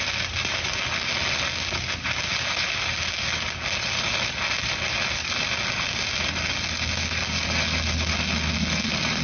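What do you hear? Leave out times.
Stick (shielded metal arc) welding arc crackling and sizzling steadily as a bead is run on steel plate.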